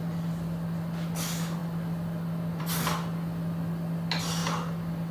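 A person's sharp breaths out, three of them, about every one and a half seconds in time with heavy dumbbell curl reps, over a steady low hum.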